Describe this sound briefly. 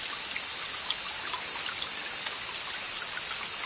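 A steady high chorus of insects over the soft trickle and scattered drips of shallow spring water running over plants and sheeting.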